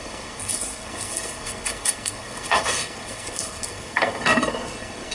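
Light taps and clicks of a salt shaker and an aluminium pot being handled, then near the end a loud metallic clank as the aluminium lid goes onto the pot.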